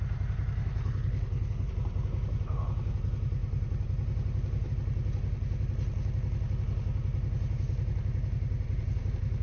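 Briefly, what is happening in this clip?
An engine running steadily at an even idle, with a rapid, regular low pulse.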